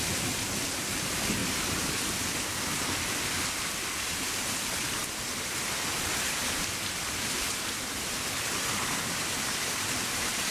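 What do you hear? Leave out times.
Steady heavy rain falling.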